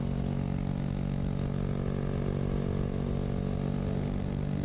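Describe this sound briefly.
Honda Grom's 125 cc single-cylinder four-stroke engine running loud through an aftermarket exhaust with its removable baffle taken out, holding a steady pitch while cruising.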